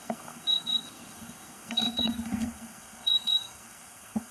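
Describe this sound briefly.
Homemade Raspberry Pi alarm's buzzer beeping.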